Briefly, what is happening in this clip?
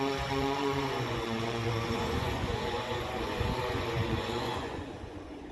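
Two-stroke chainsaw running as it cuts into a tree trunk, its pitch wavering under load.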